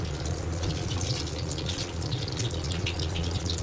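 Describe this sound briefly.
Battered bread pakoras deep-frying in hot oil in a kadai on their first fry: steady sizzling with fine crackling, over a steady low hum.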